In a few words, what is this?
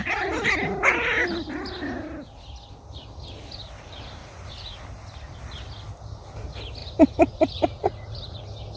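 puppy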